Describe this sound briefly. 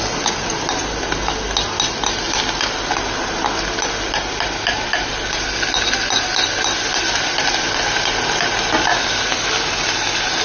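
Chopped vegetables and rice sizzling faintly as they are stir-fried in a nonstick saucepan, the utensil clicking against the pan in quick strokes.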